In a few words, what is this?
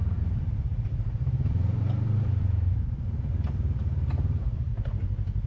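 UTV engine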